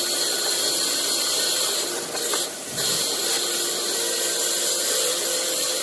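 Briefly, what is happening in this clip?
An old Ingersoll-Rand (IR) bench grinder running under load, its wire wheel scrubbing rust off a steel trailer hitch ball. It gives a steady hiss of wire on metal over the motor's hum, with three brief let-ups. The motor holds its speed under hard pressure, which the owner takes as the sign that the newly fitted run capacitor is working.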